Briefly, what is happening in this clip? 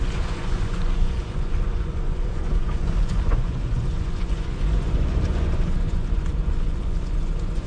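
Small 4x4 driving off-road: a steady low rumble of engine and wind noise on the microphone.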